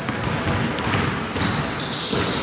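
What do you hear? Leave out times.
A basketball being dribbled on a court, with sneakers squeaking sharply several times as the players move.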